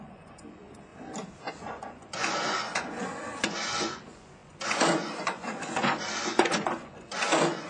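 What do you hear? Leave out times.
Rhin-O-Tuff HD7700 electric paper punch, fed by an Onyx Piks-a-Lift picker module, running: a low steady hum with a few faint clicks.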